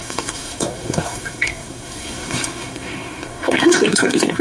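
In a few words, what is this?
glass bottle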